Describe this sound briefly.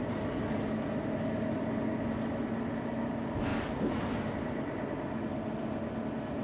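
Mercedes-Benz Citaro bus's OM 457 hLA inline-six diesel idling steadily at a stop, heard from behind, with a steady whine over the engine note.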